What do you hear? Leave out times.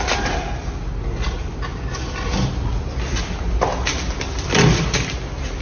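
Heavy teak door leaf being lifted and shifted in its frame.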